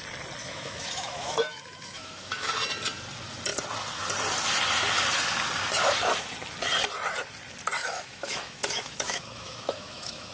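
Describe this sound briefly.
Chicken curry frying in oil in a steel kadhai, stirred and scraped with a spoon, with sharp knocks of the spoon against the pan.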